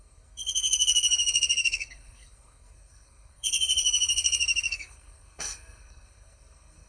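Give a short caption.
A kingfisher calling.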